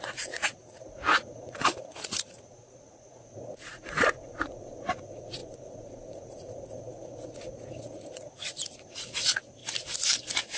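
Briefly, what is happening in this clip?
Glossy slime being squeezed and kneaded by hand, giving sharp crackling and popping clicks in several bursts.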